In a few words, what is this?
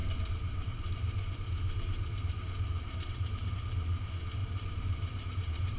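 engine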